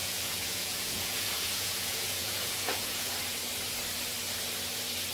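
Chicken frying in hot oil in a pot: a steady sizzling hiss over a low steady hum, with one short sharp tap about halfway through.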